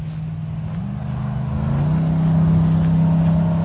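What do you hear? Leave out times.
A truck engine running hard while standing still, making a lot of noise.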